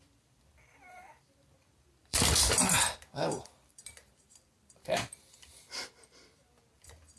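Vinyl electrical tape being pulled off the roll and wrapped around twisted wire splices. A loud, noisy pull of under a second comes about two seconds in, then a few shorter, quieter pulls and clicks.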